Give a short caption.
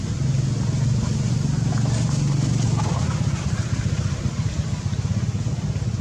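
A low motor-engine rumble, rising and falling in level.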